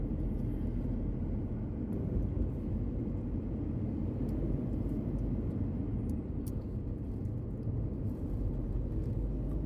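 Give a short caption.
Mitsubishi Pajero driving along a road, heard from inside the cabin as a steady engine and tyre rumble, with a few faint light clicks.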